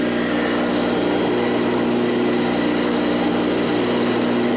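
3018 CNC router running a milling job: brushless spindle at about 12,500 RPM taking 1 mm-deep passes into a wood block, under the loud, steady buzz of the mini air compressor mounted on the machine. The compressor shakes the machine's frame, which adds to the hum.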